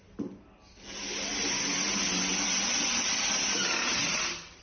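Corded electric drill running for about three and a half seconds, spinning up after a short click and then stopping, as it works at a joint of a wooden bed frame being assembled.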